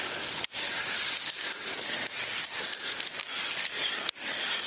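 Tall grass rustling and swishing as several people walk through it, with two brief breaks in the sound.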